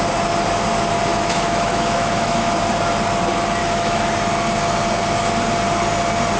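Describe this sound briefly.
Deckel Maho DMC 60 U machining centre running with coolant spraying in the work area: a steady hiss and hum with a constant whine.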